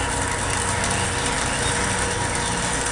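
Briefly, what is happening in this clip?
DC stick (SMAW) welding arc, a steel electrode burning onto a steel breaker bar, giving a steady crackling hiss.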